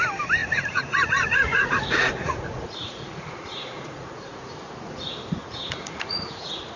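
A bird twittering in a quick run of short chirps for about two and a half seconds. Fainter high chirps repeat after that, with a few light clicks near the end.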